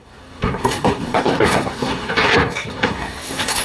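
Knocks, bumps and scrapes of a heavy, switched-off electric grinder motor with a wire brush wheel being picked up from under a workbench. A string of irregular clatters starts about half a second in, with a faint metallic scrape near the end.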